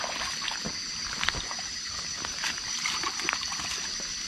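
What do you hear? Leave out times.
Crickets and other night insects trilling in a steady high band, over faint trickling water, with scattered light clicks and small splashes on a wet stream bank.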